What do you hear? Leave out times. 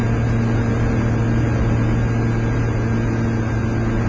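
Model airplane's motor running steadily, heard close up from a camera strapped to the plane.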